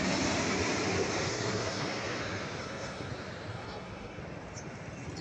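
Jet noise from a wide-body twin-engine airliner on landing approach, just past overhead: a broad hiss that fades steadily away as the aircraft moves off.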